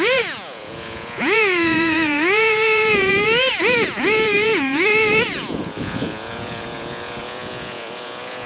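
Two-stroke chainsaw revving and bogging down again and again as it cuts cedar trees, its pitch swinging up and down. About five and a half seconds in it drops back to a steady idle.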